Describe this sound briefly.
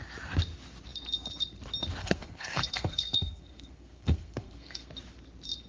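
Small dog moving about on a bed, its collar tags jingling in short bursts, with several soft thumps and bumps.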